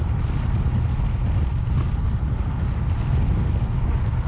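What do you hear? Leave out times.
Wind rushing over the microphone of a bicycle ridden at speed: a steady, heavy low rumble with occasional faint clicks.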